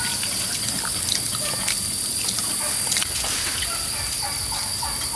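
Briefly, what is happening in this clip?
Soft clicks and rustles of fingers pulling ripe jackfruit bulbs apart. Underneath run a steady high-pitched whine and a few faint short calls like poultry.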